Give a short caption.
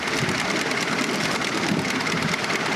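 Miniature live-steam locomotive, a model of a Midland Compound, running steadily along a raised track, its exhaust and running gear making a continuous dense mechanical clatter with small clicks from the wheels on the rails. Heard close up from the riding truck behind it, with a faint steady high tone throughout.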